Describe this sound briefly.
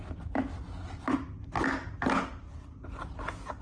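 Cardboard packaging handled by gloved hands: a vacuum accessory is slid and worked out of a white cardboard box, with scraping, rustling and tapping.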